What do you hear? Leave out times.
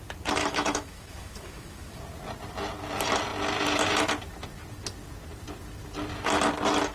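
Small stepper motors being pulsed, stepping in short rapid bursts of clicks that turn cam discs and rock two levers. The bursts come in irregular groups with brief pauses between them, over a faint steady hum.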